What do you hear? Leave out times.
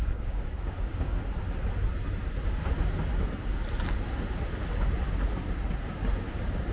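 TER regional passenger train rolling slowly through the station on a far track: a steady low rumble of wheels on rails.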